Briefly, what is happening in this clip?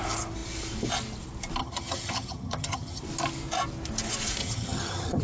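Clunks and knocks of a car's front suspension being moved by hand: the steering knuckle with its brake disc being worked into line with a newly fitted air strut.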